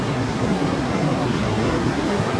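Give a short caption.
Sea surf.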